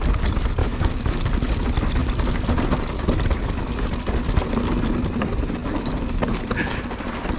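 Mountain bike rolling over a rocky, chunky trail: tyres crunching over rocks and gravel, with many small knocks and rattles from the bike, over a steady low rumble.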